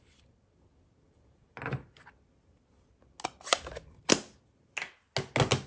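Hard plastic stamping supplies, a clear acrylic stamp block and a stamp pad, being handled and put down on a tabletop: a soft thump about two seconds in, then a quick run of sharp clicks and knocks over the last few seconds, loudest about halfway through.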